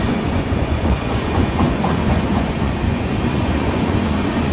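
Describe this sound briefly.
Express train of double-decker passenger coaches passing along a station platform: a steady rail rumble with rapid clickety-clack of wheels over rail joints.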